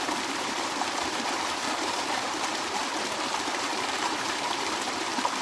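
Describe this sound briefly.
Water gushing from two pipes and splashing into a concrete tank.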